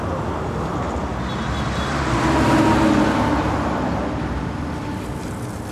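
Box truck driving past on the road, its engine and tyre noise rising and fading away, loudest about two and a half seconds in, over steady traffic noise.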